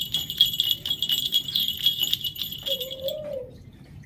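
Small bell on a dog's collar jingling steadily while the dog's neck is scratched, stopping about three and a half seconds in. Near the end a short, low call with a slight rise and fall.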